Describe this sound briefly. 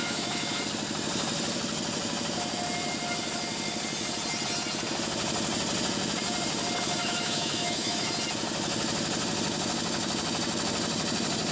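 Band sawmill running and cutting waru (sea hibiscus) logs into planks: a loud, steady, dense mechanical noise.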